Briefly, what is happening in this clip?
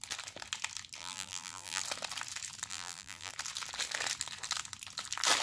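Clear cellophane wrap around a stack of trading cards being torn open and crumpled by hand, a long stretch of dense crinkling.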